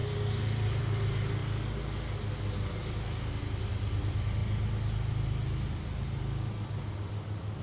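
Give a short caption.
Lawn mower engine running steadily.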